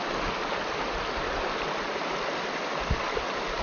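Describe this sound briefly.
A small mountain creek tumbling over rocks: a steady rush of running water. Low thumps and rumbles come and go over it.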